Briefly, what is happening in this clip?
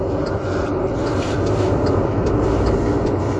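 Car driving on a road, heard from inside the cabin: a steady engine hum with tyre and road noise.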